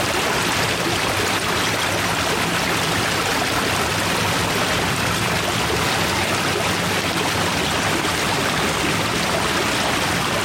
Saint-Victor, Marseille, Frankreich - Marseille, Jardin de la colline Puget - Small stream
Marseille, Jardin de la colline Puget - Small stream.
[Hi-MD-recorder Sony MZ-NH900, Beyerdynamic MCE 82]
12 August, ~16:00